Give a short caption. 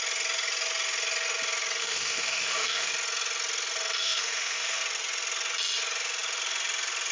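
DeWalt DW788 variable-speed scroll saw running with a quiet steady hum.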